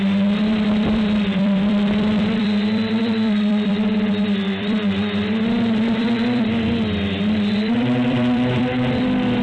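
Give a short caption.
SK450 quadcopter's four NTM 28-26 brushless motors and propellers buzzing loudly with a steady pitch.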